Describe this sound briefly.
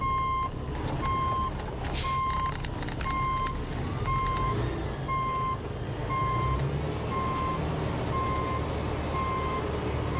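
Semi-truck tractor's diesel engine running while the truck moves.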